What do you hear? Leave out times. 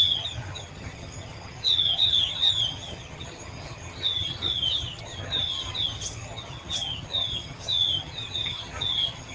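A flock of sunbirds calling faintly: short, high chirps that fall in pitch, often in twos and threes, repeated on and off throughout.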